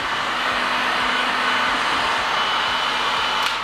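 Electric heat gun running, blowing a steady stream of hot air over a carbon skate boot shell to soften it for reshaping. The rushing air dies away near the end.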